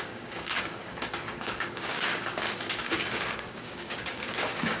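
Tissue paper rustling and crinkling in irregular crackles as a pair of shoes is unwrapped and lifted out of its box.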